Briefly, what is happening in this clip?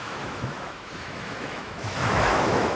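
Small waves breaking and washing up a sandy beach.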